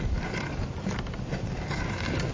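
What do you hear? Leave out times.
Wood fire crackling and popping in the firebox of a clay kiln as sticks are pushed in to stoke it.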